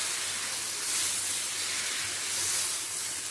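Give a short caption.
Dosa batter sizzling on a hot flat griddle (tawa) as a ladle spreads it outward in circles.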